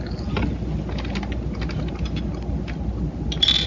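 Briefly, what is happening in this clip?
Close-up chewing and mouth sounds from people eating snacks: scattered soft wet clicks and small crunches.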